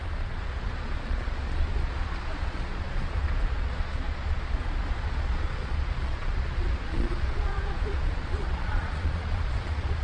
berlin, schwarzer kanal, people - berlin, schwarzer kanal, rain, people
rain, dogs people, binaural recording